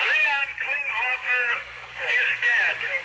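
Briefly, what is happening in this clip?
Speech: a man's voice over a telephone line, thin and narrow-sounding.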